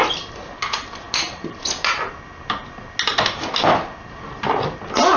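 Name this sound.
impact wrench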